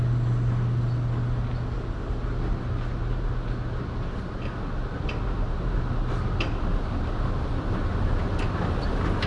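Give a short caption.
Steady low machinery hum of an airport terminal interior, from escalators, moving walkways and ventilation, over a background wash of noise.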